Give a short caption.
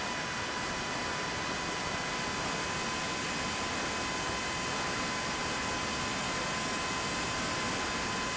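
Homemade foam RC F-22 jet's electric motor whining steadily in flight, heard from on board over loud wind rush.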